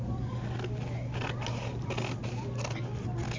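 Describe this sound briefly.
Scissors snipping through a sheet of paper.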